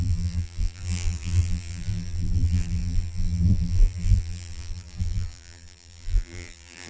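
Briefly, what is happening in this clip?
A light shell jacket rustling and crinkling as it is pulled on and tugged straight.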